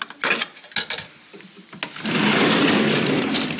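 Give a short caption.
Clicks and knocks of a sliding glass patio door being handled.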